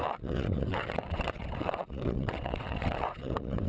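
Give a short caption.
Ice skate blade gliding and scraping over snow-dusted ice, heard very close from a camera strapped to the skate.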